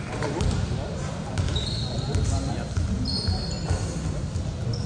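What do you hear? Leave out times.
Basketball bouncing on a hardwood gym floor, with short high squeaks of sneakers on the court and players' voices echoing in the hall.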